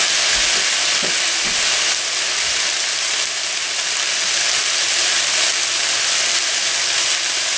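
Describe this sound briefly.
Diced beef steak frying in a pan: a steady, even sizzle.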